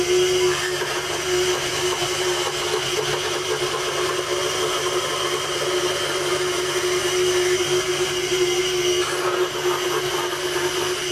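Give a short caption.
Scroll saw running steadily with a constant hum, its blade cutting a pattern in thin plywood.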